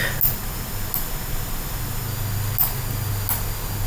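Computer mouse clicking: four sharp, separate clicks at uneven intervals.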